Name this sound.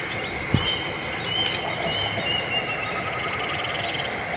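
insects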